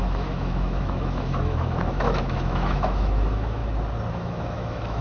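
UAZ off-roader's engine running steadily as it drives along a muddy track. Its note drops and eases about four seconds in, with a few faint knocks over it.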